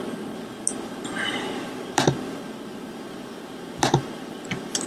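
A few sharp computer mouse clicks over near silence: a single loud click about two seconds in and a quick pair of clicks about four seconds in, with fainter ticks between.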